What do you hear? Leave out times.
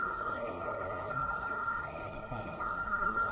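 German two-tone emergency siren (Martinshorn) sounding continuously, a high and a low note alternating steadily, heard from inside the cab of the emergency vehicle over its engine and road noise.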